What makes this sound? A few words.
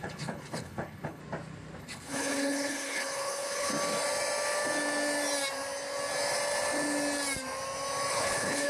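electric planer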